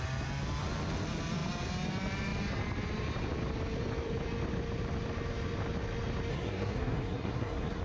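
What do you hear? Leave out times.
IAME 125cc two-stroke OKJ kart engine at racing speed, heard from the kart itself.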